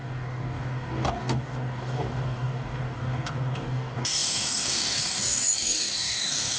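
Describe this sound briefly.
Inside a Su-25 cockpit, a steady low hum with a few sharp clicks.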